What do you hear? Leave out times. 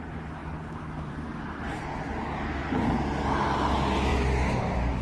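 A car driving past on the street.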